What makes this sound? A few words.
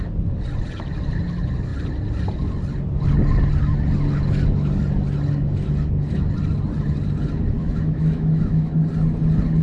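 engine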